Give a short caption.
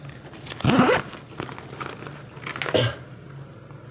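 Nylon duffel bag being handled and its zipper worked open, with fabric rustling and the zipper pull clicking.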